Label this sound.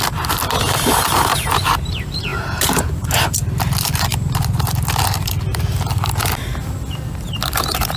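aluminium foil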